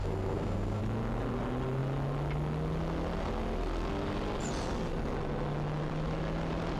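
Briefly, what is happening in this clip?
A car's engine heard from inside the cabin while it is driven hard on a race track.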